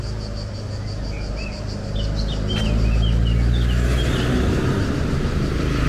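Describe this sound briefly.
Road traffic passing close by.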